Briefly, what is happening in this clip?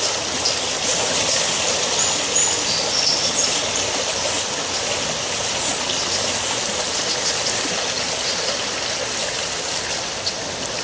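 Shallow river water running over a stony riffle: a steady rush and trickle.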